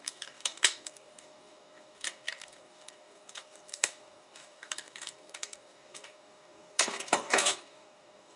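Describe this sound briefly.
Knife and kitchen shears working a flounder on a wooden cutting board: scattered short clicks, taps and snips.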